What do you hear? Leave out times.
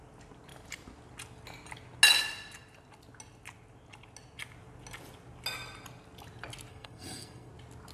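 Metal spoons and chopsticks clinking and scraping against ceramic bowls and plates during a meal, in irregular scattered taps.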